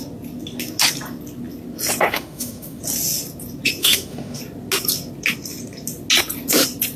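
Eating shellfish by hand: a scattered series of short, wet clicks, smacks and squelches as shell is pulled apart and the meat is sucked from fingers and shell.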